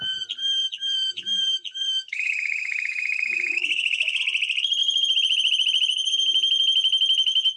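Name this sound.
canary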